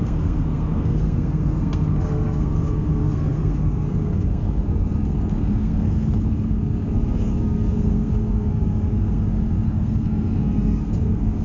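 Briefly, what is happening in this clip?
Steady cabin noise inside an Airbus A319 on approach with its flaps extended: engine hum and rushing air.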